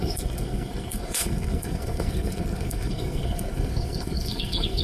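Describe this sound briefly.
Bonfire crackling over a steady low rush, with four sharp pops from the burning logs. A bird sings five short descending trills now and then.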